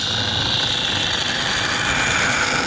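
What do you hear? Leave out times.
Wood lathe running while a turning tool cuts the spinning wood.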